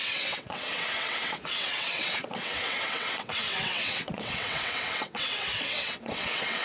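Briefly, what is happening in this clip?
Double-action hand air pump being worked in steady strokes to inflate a float tube's main bladder: a rhythmic hiss of air and rubbing of the piston.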